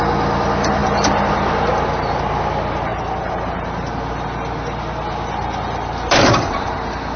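The Detroit Diesel 6V92 two-stroke V6 diesel of a 1955 Crown Firecoach fire engine idling steadily, then a cab door slams shut about six seconds in.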